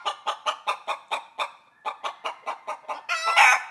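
Chicken clucking in a fast, even run of short clucks, about seven a second, with a short break about two seconds in, then a louder, drawn-out call near the end.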